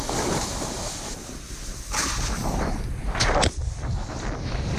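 Wind buffeting the microphone of a body-worn action camera while snowboarding downhill: a steady low rumble and rushing noise, with a few louder rushes about two and three and a half seconds in.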